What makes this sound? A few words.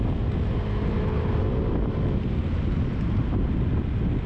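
motorcycle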